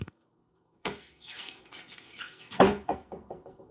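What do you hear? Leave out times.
Handling noise of a phone being moved about in a kitchen: scattered clicks, knocks and rustling.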